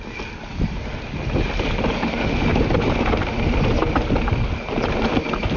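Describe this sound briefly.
Mountain bike rolling down a rough dirt singletrack: wind buffeting the rider's camera microphone, tyres crunching over dirt and stones, and the bike rattling and knocking over bumps. A faint steady high whine runs underneath.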